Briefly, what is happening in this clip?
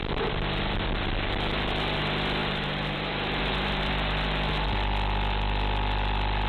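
Loud steady hum and hiss of an FPV drone's onboard audio.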